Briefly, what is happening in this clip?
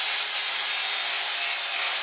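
Power tools grinding a pattern-welded steel jew's harp frame, in several short cuts.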